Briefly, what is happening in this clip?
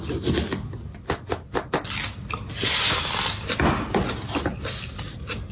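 Small kitchen knife slicing a cucumber on a plastic cutting board: single cuts.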